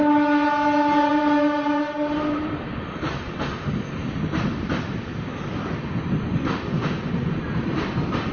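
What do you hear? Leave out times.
Two long horn blasts from the WAP-4 electric locomotive.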